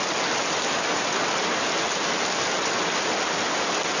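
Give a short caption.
Heavy rain falling steadily on a roof, an even, unbroken hiss.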